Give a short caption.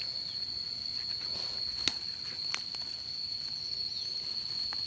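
Insects droning steadily at one unbroken high pitch, with scattered sharp clicks and soft rustles of someone moving among garden plants.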